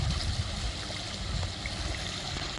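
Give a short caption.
Small woodland creek trickling and splashing down a rocky gully, a steady hiss of running water, with a few faint ticks.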